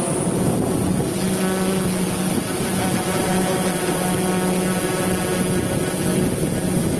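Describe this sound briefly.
DJI S1000 octocopter's eight electric motors and propellers running in flight, picked up by the camera it carries.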